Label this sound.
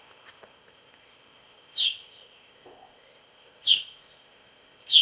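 bird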